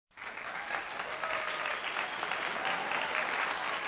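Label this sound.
applause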